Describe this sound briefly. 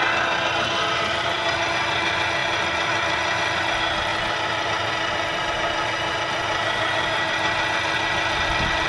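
Angle grinder's universal motor driving a homemade electric boat's propeller on 12 volts, switched to forward.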